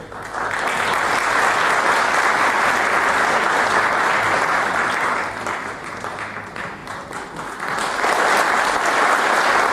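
Audience clapping. The applause starts about half a second in, eases off briefly past the middle and swells again near the end.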